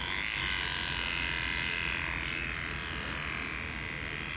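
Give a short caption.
Battery-powered hair trimmer buzzing steadily as it cuts a line-up along the hairline at the side of the head.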